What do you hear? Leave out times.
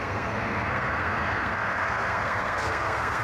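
Boeing 787-9's two GE GEnx-1B turbofans at takeoff power during the takeoff roll, a continuous jet roar with a hissing high end.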